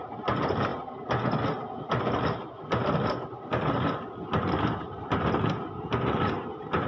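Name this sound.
wire-forming machine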